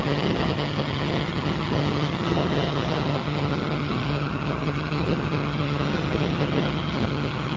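Self-propelled combine harvester running steadily while harvesting wheat: a continuous engine and threshing drone with a low, even hum.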